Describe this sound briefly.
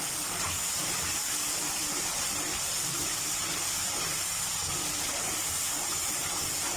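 Thick tomato-chilli Manchurian sauce sizzling in a wok over a high gas flame, a steady hiss, while a metal spoon stirs it.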